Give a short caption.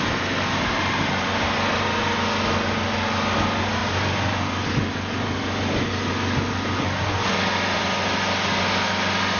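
Yanmar FX24CZ boat's inboard diesel engine running steadily underway at about 3,000 rpm, an even drone over the rush of the wake and wind.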